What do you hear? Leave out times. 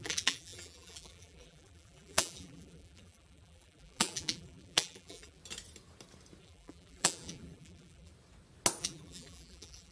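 Sledgehammer striking a handled hot-cut chisel held on a heated steel sprocket over an anvil, cutting into the metal.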